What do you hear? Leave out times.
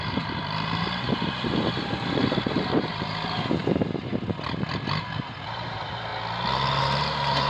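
Kubota farm tractor's diesel engine running under load while pushing a pile of uprooted brush and roots. A high whine wavers up and down in pitch over the engine, and branches crackle and snap as the brush is shoved along.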